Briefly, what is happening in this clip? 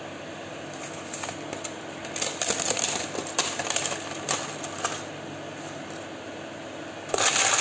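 Brittle roasted papad being crushed by hand in a steel bowl.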